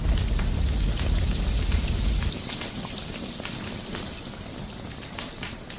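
Wood fire crackling with a low rumble that stops about two and a half seconds in, then hot oil sizzling and crackling as chicken deep-fries in a wok, slowly fading.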